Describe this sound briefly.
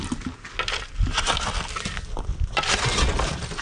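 Metal shovel scraping and digging into stony dirt and gravel in irregular strokes, with small stones rattling and clinking as they are scooped and tipped.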